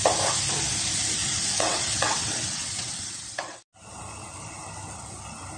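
Banana slices sizzling in melted butter in a non-stick frying pan. A metal spoon knocks and scrapes against the pan four times as the slices are turned. The sound cuts out briefly about three and a half seconds in, then the sizzle carries on more softly.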